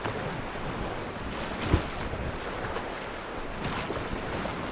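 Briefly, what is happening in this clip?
Choppy sea washing and splashing against a wooden jetty and a moored dive boat, with wind buffeting the microphone.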